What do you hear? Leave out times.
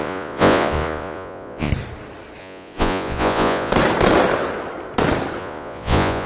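Aerial fireworks display firing brocade shells.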